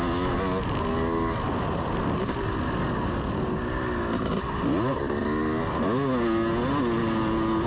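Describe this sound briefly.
1986 Honda CR500's two-stroke single-cylinder engine being ridden hard, its pitch climbing and dropping again and again as the throttle is opened and closed.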